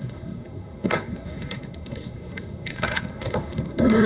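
Small, scattered clicks and taps of acrylic earring pieces and their metal findings being handled in the fingers and touched by long fingernails. Near the end a woman holds a level hum.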